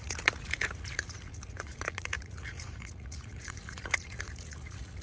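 Several raccoon dogs eating dry kibble off pavement: a scatter of small irregular crunches and clicks as they chew and pick up pellets, over a low steady rumble.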